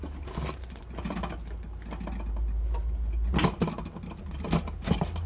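Plastic clicks and light crinkling as a food processor's lid is fitted and locked onto a bowl covered with plastic wrap, with a few sharper clicks about three and a half seconds in and again near the end. A low steady hum runs underneath.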